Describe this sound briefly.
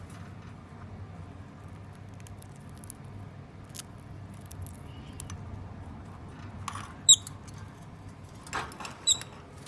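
Peach-faced lovebird eating at a cage seed cup: long runs of rapid small clicks and crunches from husking seeds.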